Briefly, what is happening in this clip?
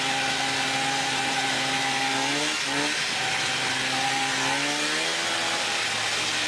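1996 Polaris Indy snowmobile's two-stroke engine being ridden, its pitch rising and falling repeatedly with the throttle.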